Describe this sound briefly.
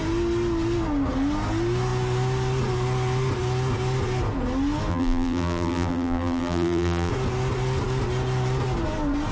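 A drift car's engine revving hard and easing off again and again.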